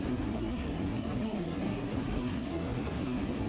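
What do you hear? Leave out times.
Motorcycle engine running at a steady note while cruising at highway speed, over a constant rush of wind and road noise.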